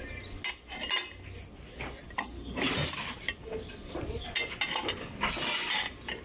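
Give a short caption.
Steel motor-mounting bracket of a Maytag washer clinking and scraping against the motor's metal housing as it is worked into place by hand: scattered sharp metal clinks.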